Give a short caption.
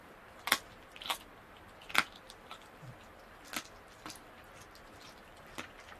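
Tasmanian devil chewing and crunching on bone: irregular sharp cracks and crunches.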